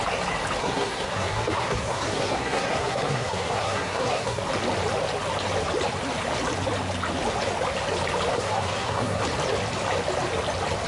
Listening by the edge of a stream that passes the abbey, campers chat and laugh on the other side by a small derelict barn and occasionally cross over a small pedestrian bridge to use the toilets and return to their tents erected in the abbey gardens. As is the custom in this part of Normandy the bells give a two tone, descending ring for every quarter-of-an-hour that passes. (Fostex FR2-LE and Rode NT4a Stereo Microphone).
Lonlay-l'Abbaye, France